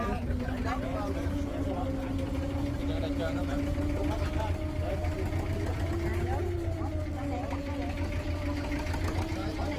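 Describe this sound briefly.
A wooden boat's engine running steadily.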